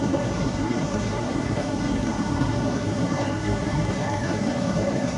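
Yanmar combine harvester running with its unloading auger turning, a steady mechanical hum with several constant tones, over a hiss of threshed paddy pouring from the spout into the bin.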